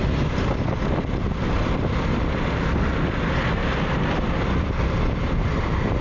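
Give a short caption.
Motor scooter engine running steadily at cruising speed, with loud road and wind noise on the microphone.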